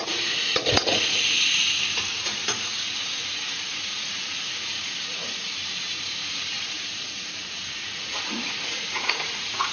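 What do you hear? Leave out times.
Cauliflower and potato sizzling as they fry in a metal kadai, with a slotted metal spoon scraping and tapping against the pan as the mixture is stirred.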